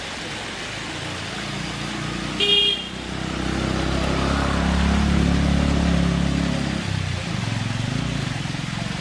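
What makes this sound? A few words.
vehicle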